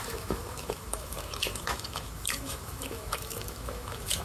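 A person chewing food with the mouth closed: soft, scattered wet clicks and smacks.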